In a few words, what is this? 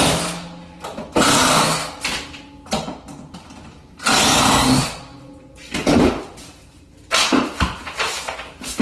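drill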